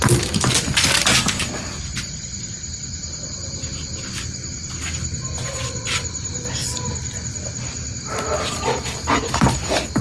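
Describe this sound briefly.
Golden retriever scrambling and playing on a wet concrete terrace.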